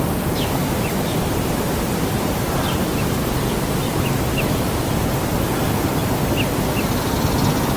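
Black Swedish ducklings peeping: short, high single peeps every second or so over a steady outdoor background hiss.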